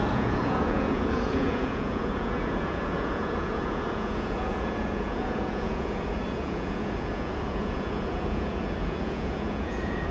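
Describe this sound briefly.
London Underground Piccadilly line 1973 Stock train standing at the platform, its equipment humming.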